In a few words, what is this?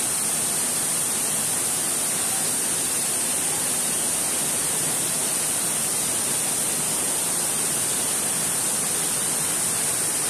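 rain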